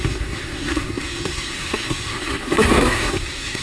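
Plastic sled sliding and scraping over snow as it is towed along, with a louder scrape about three seconds in.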